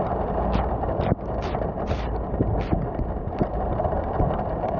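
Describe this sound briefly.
Steady rain pouring down, with scattered sharp ticks of drops landing close by.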